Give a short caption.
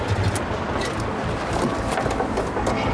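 Citroën 2CV driving through city traffic, its small engine running steadily amid street noise.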